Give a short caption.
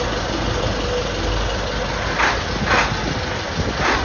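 Kubota M7000 tractor's diesel engine running at low speed as the tractor creeps forward onto a truck bed.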